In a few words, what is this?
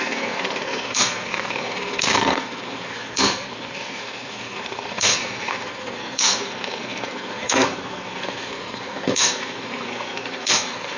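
spinning top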